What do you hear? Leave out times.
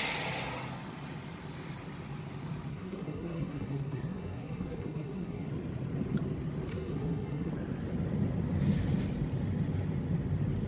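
Road noise inside a moving car.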